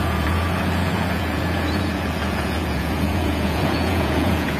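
Diesel engine of a Shantui 90-tonne mining dump truck running as the truck drives over loose dirt: a steady, loud low drone.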